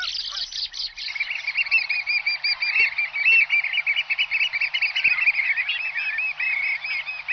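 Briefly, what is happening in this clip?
Geese honking.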